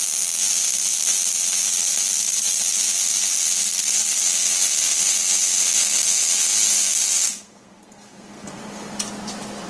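MIG welding arc crackling steadily as a bead is run on steel, cutting off suddenly about seven and a half seconds in, after which a much quieter hum remains.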